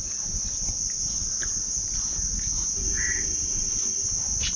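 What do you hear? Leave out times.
Steady, high-pitched insect chorus, crickets or similar, running on without a break, with a few faint clicks and a couple of short chirps over it.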